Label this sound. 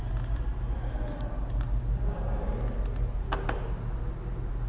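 computer mouse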